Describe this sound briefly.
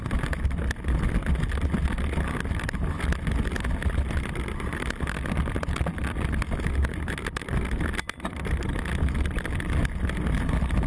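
Wind buffeting the microphone of a camera on a moving mountain bike, a loud steady rumble, mixed with the knobby tyre rolling over a leaf-covered dirt trail. It drops briefly a few times.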